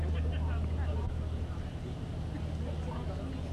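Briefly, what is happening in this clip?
Steady low drone of the Hakone pirate cruise ship's engine, heard from the deck, with passengers talking faintly in the background.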